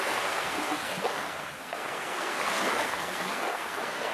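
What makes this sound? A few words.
waves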